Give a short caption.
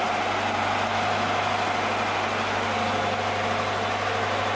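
Biogas-fuelled engine-generator set running at a steady speed: a loud, even engine drone with a constant low hum that does not change.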